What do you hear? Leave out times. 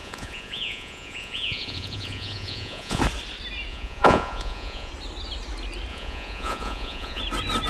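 Hatchet chopping into a green wooden pole.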